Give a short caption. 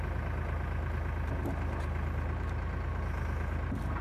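Kioti tractor's diesel engine running steadily while it drives a hydraulic log-loader crane, with a steady higher whine over the engine note.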